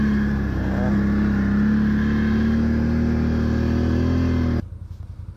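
Can-Am 6x6 ATV engine running steadily under way, its note creeping slightly higher. About four and a half seconds in it cuts off sharply to a quieter, rapidly pulsing engine idle.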